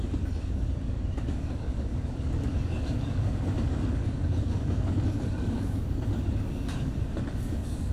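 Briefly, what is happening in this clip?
Diesel freight train approaching and passing.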